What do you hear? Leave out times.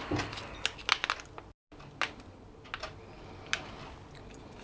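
A soft plastic pouch of tomato paste crinkling as it is squeezed hard onto a metal tablespoon, with faint scattered clicks and scrapes of the spoon; the thick paste is slow to come out.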